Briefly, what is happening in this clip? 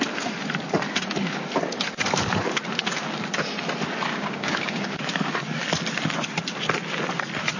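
Footsteps scuffing and crunching on a rocky trail, with clothing and gear rustling: an uneven run of small clicks and scrapes.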